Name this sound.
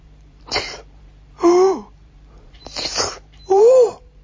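cat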